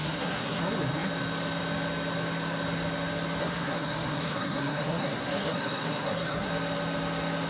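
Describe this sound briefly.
Spindle of a Kitamura Mycenter 4 CNC vertical machining center spinning near its top speed of about 11,000 RPM, a steady whine of several tones.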